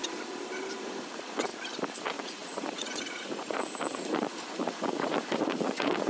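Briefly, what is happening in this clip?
Irregular knocks and clatter over steady outdoor background noise, as from dumbbells and push-up blocks being handled and set down.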